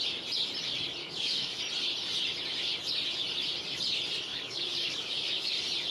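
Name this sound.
sparrow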